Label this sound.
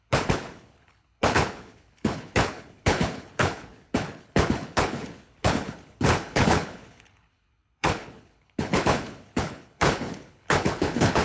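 rifle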